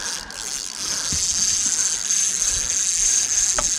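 Spinning reel buzzing with a steady high-pitched whir under the strain of a hooked rainbow trout. The buzz grows louder about one and a half seconds in and cuts off suddenly at the end.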